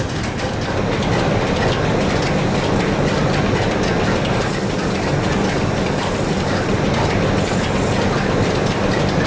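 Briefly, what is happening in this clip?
Woodturning lathe running steadily with a wooden spinning top being polished on it by hand, a steady rushing sound.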